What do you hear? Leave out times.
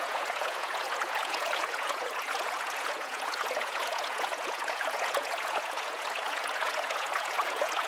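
Shallow forest stream flowing and babbling over rocks and stones: a steady, bright rush of water with little low rumble.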